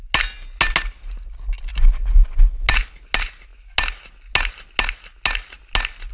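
Handgun fired rapidly at close range in quick pairs, about a dozen shots. After the first few there is a pause of about two seconds, then the pairs come every half second or so.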